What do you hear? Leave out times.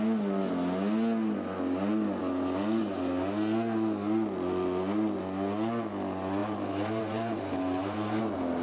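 30cc two-stroke gas engine and propeller of an RC aerobatic plane (EG Aircraft MX2) running hard.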